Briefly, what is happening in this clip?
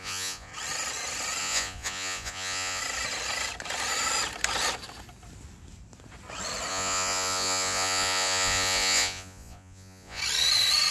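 Electric motor and gearbox of a WPL 1/10 Suzuki Carry RC truck whining under throttle as its rear-drive wheels spin for grip in snow.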